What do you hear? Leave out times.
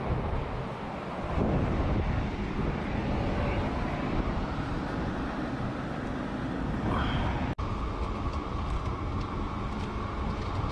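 Large drum fan running with a steady whooshing hum.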